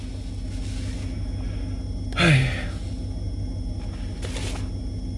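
A man's sigh, a short breathy sound falling in pitch, about two and a half seconds in, over the steady low rumble of a vehicle cab.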